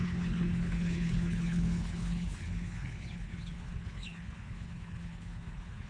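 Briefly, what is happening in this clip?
Road traffic rumble.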